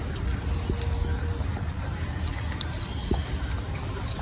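An otter chewing soft pork bologna held in its paws: small, scattered wet clicks over a low steady rumble.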